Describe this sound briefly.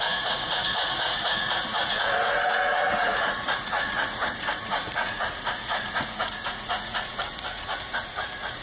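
Model steam locomotive of a Southern Pacific Mt-4 playing sound: rhythmic chuffing.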